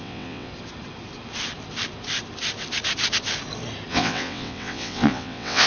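Damp sponge scrubbing over a freshly caulked crack in a concrete driveway, smoothing the caulk. There is a quick run of short rubbing strokes, about five a second, from about one and a half seconds in, then a few sharper knocks near the end.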